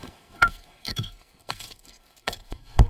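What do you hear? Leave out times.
Fiskars hatchet chopping and splitting firewood logs: a long series of sharp, irregularly spaced chops of the blade into wood.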